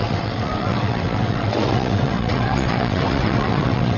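Steel shuttle roller coaster train rolling down its incline toward the station, a steady rumble of wheels on track with one sharp, loud clack a little under two seconds in and a few lighter clicks after it.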